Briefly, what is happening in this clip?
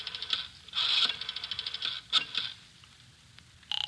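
Rotary telephone being dialled: several short whirring spins of the dial as it runs back.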